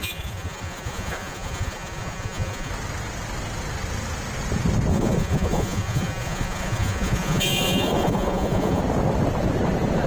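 Vehicle engines idling and moving in queued traffic, a steady low rumble that grows louder about halfway through. A short, high car-horn toot sounds near the end.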